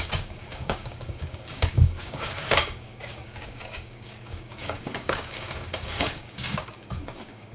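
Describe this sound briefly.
Plastic shrink-wrap crinkling and cardboard rustling as a sealed hobby box of baseball cards is torn open by hand and its foil-wrapped packs are pulled out and set down. The sound is an irregular run of crackles and taps.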